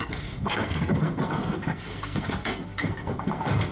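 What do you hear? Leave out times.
Irregular clicks, knocks and scrapes of metal parts being handled as a fan is fitted back into a gas boiler's casing.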